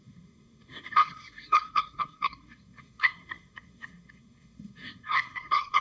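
A person's high-pitched laughter: runs of quick shrill giggles, about four a second, in three bursts.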